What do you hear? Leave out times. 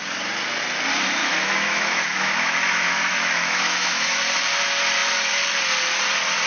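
Lifted square-body pickup truck's engine revving hard as it churns through a mud hole, its pitch rising and falling.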